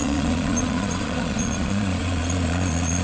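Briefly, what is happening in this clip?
Caterpillar D6R XL crawler bulldozer's diesel engine running under load as it pushes dirt, the engine note dropping and picking up again several times.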